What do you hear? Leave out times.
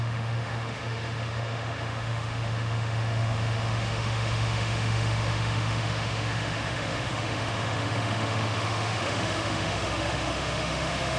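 Single-engine Piper light aircraft's piston engine and propeller running at low taxi power, a steady low drone as the plane rolls slowly toward the listener.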